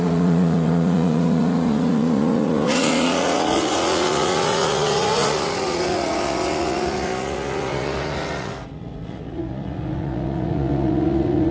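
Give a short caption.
Two cars accelerating hard side by side in a street race, a C6 Corvette with an LS3 V8 among them, heard from inside one car.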